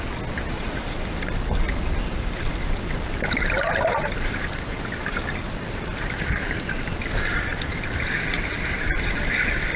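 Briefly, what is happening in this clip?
Muffled underwater water noise picked up by a submerged camera: faint gurgling and bubbling.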